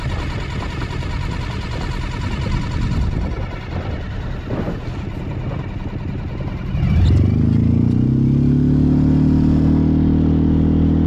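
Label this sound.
outboard motor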